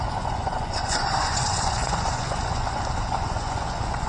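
Battered paneer pakoras deep-frying in a steel pot of hot oil: a steady sizzle dotted with small crackles and pops.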